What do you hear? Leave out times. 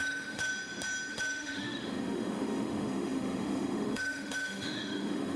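Hand hammer striking a red-hot wakizashi blade on a steel anvil in short runs of a few light blows with pauses between, each run ringing the anvil: fine straightening adjustments at the editing stage after forging. A steady rushing noise runs underneath.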